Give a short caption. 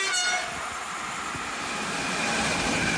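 French electric trains' horns sounding in a string of blasts.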